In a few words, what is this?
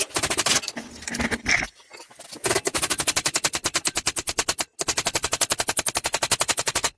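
hammer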